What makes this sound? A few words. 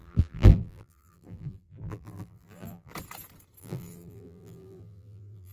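car engine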